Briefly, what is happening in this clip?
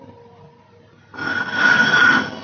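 Hands mixing and scraping a wet flour-and-filling dough around a mortar bowl, in repeated rough rubbing and scraping stretches with short pauses between them.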